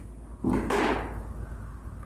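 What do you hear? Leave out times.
Footsteps on a bare pine plank floor in an empty wooden room: about eight heavy steps at an uneven walking pace, each a sharp knock with a short ringing tail.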